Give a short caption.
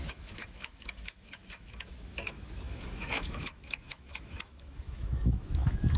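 A metal key clicking and rattling in a motorcycle ignition lock as it is pushed in and jiggled, with many quick, irregular metallic clicks.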